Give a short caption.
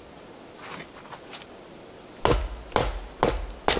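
Varusteleka Skrama bush knife chopping and splitting sticks of kindling against a wooden block. It makes sharp wooden knocks in irregular runs of a few quick strikes, with short pauses between the runs.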